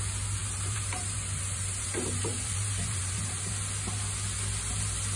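Chopped button mushrooms sizzling in hot oil in a frying pan with browned onion and garlic, with a few light scrapes of a wooden spatula stirring them. A steady low hum runs underneath.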